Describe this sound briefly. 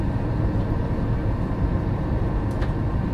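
Cabin running noise of an Alstom Coradia Nordic (X61) electric commuter train cruising at a steady speed: an even rumble of wheels on rail with a constant pitched hum from the traction motors, and a few faint clicks.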